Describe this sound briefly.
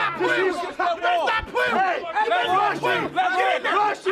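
Crowd of spectators yelling and cheering over one another, loud and unbroken, with no single voice standing out.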